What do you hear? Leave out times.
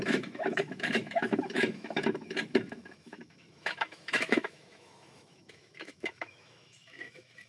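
Simplex lever-operated rack jack being pumped by its handle, its metal ratchet parts clattering and clanking with each stroke as it lifts the building's frame.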